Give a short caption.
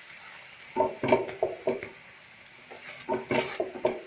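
Flat metal spatula pressing and knocking a stuffed paratha against a hot tava, in about four short clusters of quick clacks with quieter gaps between them.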